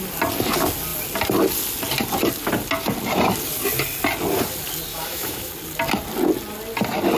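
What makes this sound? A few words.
frying pan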